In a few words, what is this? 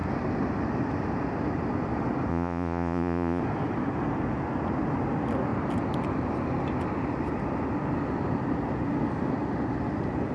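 airfield ambience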